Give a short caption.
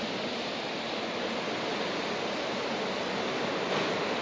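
Steady rush of sea surf.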